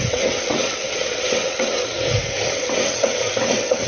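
Chopped brinjal, tomato and potato sizzling as they are sautéed in a clay pot, under a steady hiss. A spoon scrapes and knocks irregularly as it stirs them.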